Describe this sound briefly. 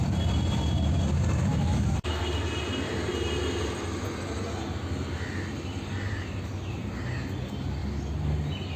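Background ambient noise.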